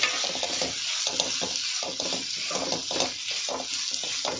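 Metal spatula stirring and scraping a vegetable filling around a metal kadai in quick, irregular strokes, with the filling sizzling over the flame as the grated mozzarella is mixed in.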